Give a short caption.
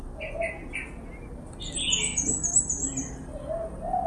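Newly hatched quail chicks peeping: scattered short chirps.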